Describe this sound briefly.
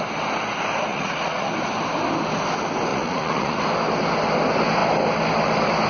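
Steady rush of a high-pressure water jet from a hose blasting into an earth bank and splashing, over a constant engine hum.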